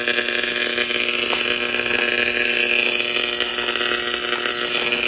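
Steady low electrical hum with a faint hiss from the powered-up 1938 Zenith Radio Nurse's vacuum-tube circuits, with no transmitted voice coming through. A couple of faint clicks come about one and a half and two seconds in.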